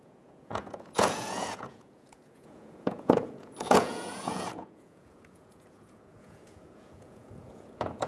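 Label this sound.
impact driver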